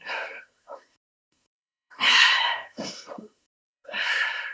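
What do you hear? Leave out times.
A woman breathing hard from exertion during a workout.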